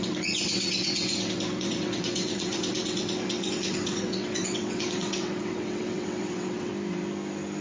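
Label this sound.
lovebird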